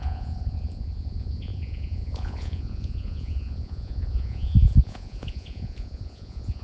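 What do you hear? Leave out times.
Steady insect drone with wind rumbling on the microphone.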